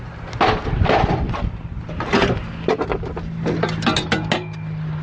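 Scrap metal being handled and shifted: irregular clanks, knocks and rattles of metal pieces, with gravel crunching underfoot. A steady low hum runs beneath.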